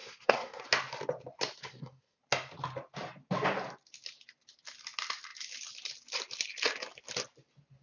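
Paper-and-foil trading card pack wrapper being torn open and crinkled by hand, in irregular rustling bursts that stop about seven seconds in.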